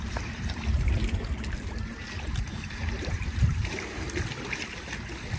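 Small waves lapping against a rocky shoreline, with wind buffeting the microphone in an uneven low rumble.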